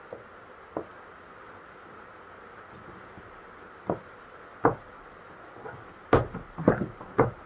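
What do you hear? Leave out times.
Stiletto heels of patent leather pumps knocking on wet steps: a few scattered taps.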